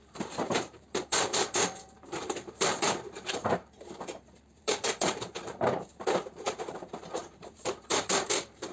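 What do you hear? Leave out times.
Sheet-metal parts of a fan coil unit clattering and rattling as they are pried and pulled apart by hand, in irregular bursts of sharp metallic clicks and knocks with short pauses between.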